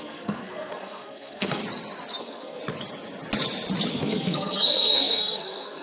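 A basketball bouncing on a gym floor during play in irregular thuds, with high squeaks and voices; the loudest stretch comes about four and a half seconds in.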